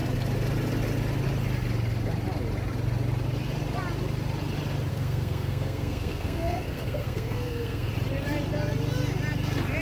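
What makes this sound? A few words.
bus engine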